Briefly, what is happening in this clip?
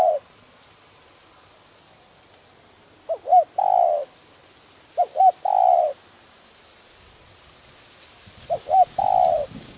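Spotted dove cooing.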